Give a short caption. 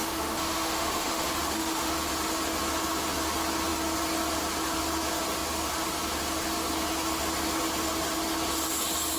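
Steady mechanical drone of an electric ventilation blower and site machinery, with a constant low hum and a steady mid-pitched tone that do not change when the welding stops.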